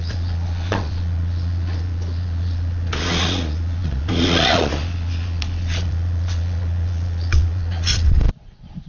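Two rasping scrapes about a second apart: carpet rubbing against the wooden ammunition-box cat scratcher as a carpet panel is worked into place, over a steady low hum. A couple of knocks come near the end before the sound cuts off suddenly.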